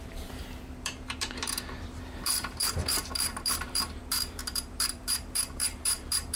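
Ratchet wrench clicking in short strokes, a few scattered clicks and then a steady run of about three clicks a second, as the nuts at the bottom of a 1970 Honda CL350's fork leg are worked loose.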